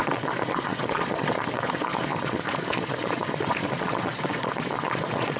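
Steam iron hissing, with a dense, steady crackle of spitting and bubbling steam as it is pressed along a quilted fabric hem.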